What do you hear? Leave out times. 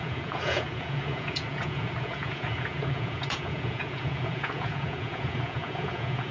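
Pot of vegetable stew simmering on a gas stove.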